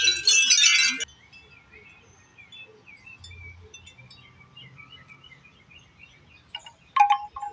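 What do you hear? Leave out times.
A capiz shell wind chime shaken by hand.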